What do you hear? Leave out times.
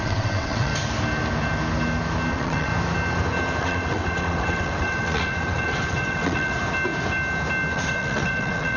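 Freight train cars rolling past with a rhythmic clickety-clack and steady high-pitched tones over the rumble.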